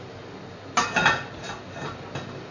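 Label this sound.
pot lid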